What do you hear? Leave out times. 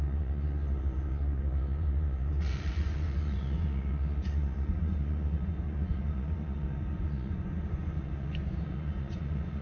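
Union Pacific freight train passing: its diesel locomotives' engines running with a steady low rumble.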